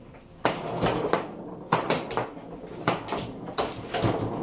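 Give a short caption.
Foosball table in fast play: irregular sharp clacks and knocks of the plastic players striking the ball and the rods being slid and spun, over a steady rattle. The busy stretches are broken by a couple of brief lulls.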